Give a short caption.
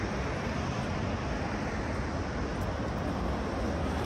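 Steady city street traffic noise from passing vehicles.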